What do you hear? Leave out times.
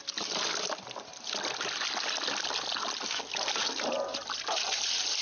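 Water splashing and pouring into a wide basin as purple brinjals are washed by hand.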